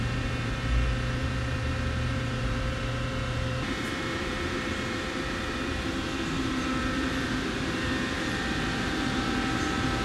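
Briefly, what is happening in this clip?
Steady machine hum from a powered-up CNC lathe, with several steady tones over a hiss.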